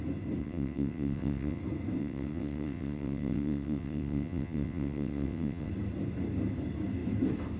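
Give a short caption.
Mugunghwa passenger train running on the line as it gathers speed after departure, heard from inside the carriage: a steady low rumble with wheels clicking over rail joints and points.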